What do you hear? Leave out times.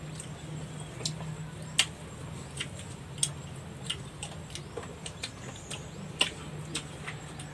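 Eating sounds of people chewing and sucking the sweet-sour pulp off santol fruit.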